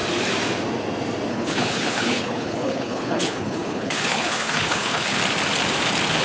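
Indoor market background with distant voices, cut about three and a half seconds in to a steady rushing hiss of fountain jets spraying outdoors.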